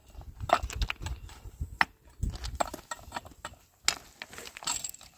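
An iron bar and a pick striking stony ground, with stones knocking together: an irregular run of sharp knocks and clinks.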